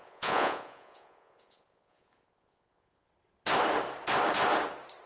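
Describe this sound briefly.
9mm Glock pistol shots.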